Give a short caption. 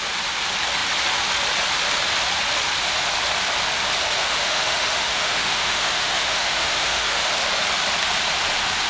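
Small waterfall on a rocky stream, water splashing steadily down the rocks into a shallow pool: an even hiss with little low rumble.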